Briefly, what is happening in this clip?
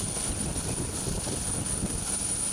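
Turbine helicopter running close by, its rotor and engines making a steady noise with a high whine above.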